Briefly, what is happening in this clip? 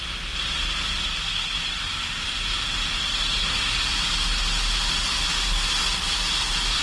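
Engine of the vehicle carrying the camera, running steadily as it climbs, with wind rushing over the camera that swells and fades.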